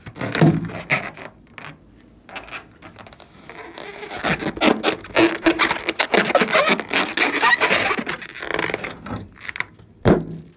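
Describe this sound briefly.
Hands rubbing and squeezing a long rubber balloon, the rubber skin crackling and squeaking in dense runs.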